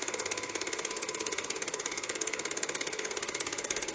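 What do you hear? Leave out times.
Film projector running: a steady mechanical clatter of the film transport with hiss, unchanging throughout.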